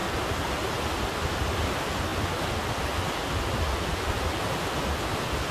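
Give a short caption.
Glacier-fed Kennicott River rushing steadily, a constant broad roar of water with a deep low rumble underneath.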